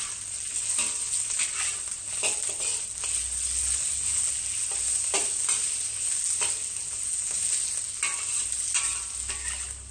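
Ginger, garlic and scallion sizzling in hot oil in a wok, with a metal wok spatula scraping and clinking against the wok every second or so as the aromatics are stir-fried until fragrant.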